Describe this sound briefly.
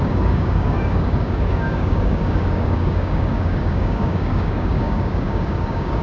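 Steady outdoor urban background noise: a low rumble.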